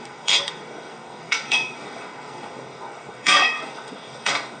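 Steel knife clinking against a ceramic plate while chopping tomato pulp: five sharp clinks, each with a short ring, two of them close together, the loudest about three and a half seconds in.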